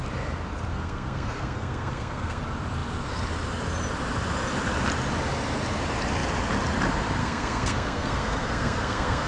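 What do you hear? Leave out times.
An engine running with a steady low drone under a rushing noise that grows slowly louder, and a few small clicks.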